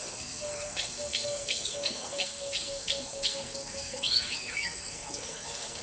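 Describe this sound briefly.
Jungle ambience: a steady high insect drone with long runs of rapid, even insect chirping. Scattered short bird calls and a faint low steady tone come and go.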